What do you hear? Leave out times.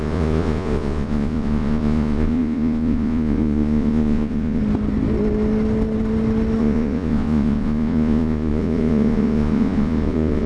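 Small motorcycle engine running while riding, heard under loud wind rush.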